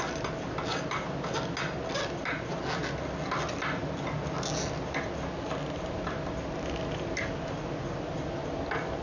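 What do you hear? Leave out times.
Screwdriver tightening the screws of a metal latch strike plate on a wooden door frame.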